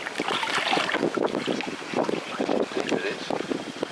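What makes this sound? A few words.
voices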